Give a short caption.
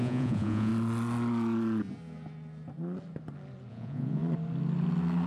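Racing buggy engines on a dirt track revving over and over, the pitch climbing and falling as the cars accelerate and slow.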